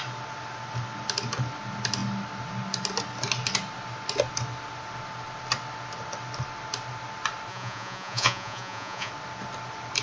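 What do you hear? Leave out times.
Irregular clicking and tapping of a computer keyboard and mouse during 3D-modelling work.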